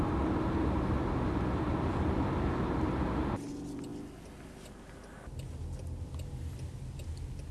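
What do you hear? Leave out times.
A moving car.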